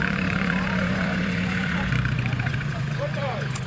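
Quad bike engine running steadily, its pitch dropping about two seconds in, with distant voices.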